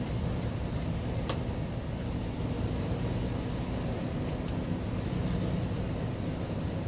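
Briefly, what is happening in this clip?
Steady cab noise of a semi truck driving at highway speed: engine drone and tyre and road noise, strongest in the low end.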